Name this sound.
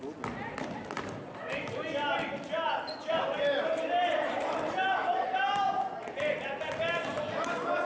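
basketball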